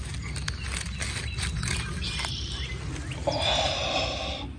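Leaves and stems rustling, with small clicks and snaps, as a hand works through low ground plants and pinches a morel mushroom off at its base. About three and a half seconds in comes a louder hiss-like noise lasting about a second.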